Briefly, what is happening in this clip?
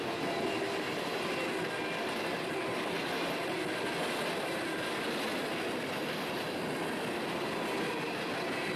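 Union Pacific GE AC4400CW locomotive's multi-tone air horn sounding for a grade crossing.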